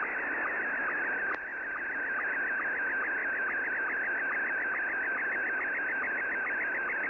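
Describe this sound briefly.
Slow-scan television (SSTV) picture signal from a pirate shortwave station, heard through an Icom IC-R9500 receiver in lower sideband. It is a weak, noisy signal: a warbling whistle over heavy static hiss, with a steady rhythm of short sync ticks as each picture line is sent.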